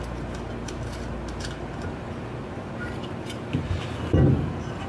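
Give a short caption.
Hands handling and opening a small black box of Stirling engine kit parts.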